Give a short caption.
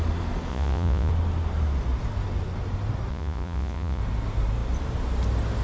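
Street ambience: a steady low rumble of road traffic with a constant background hiss.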